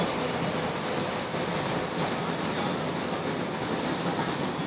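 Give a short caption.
Heavy road-paving machinery running.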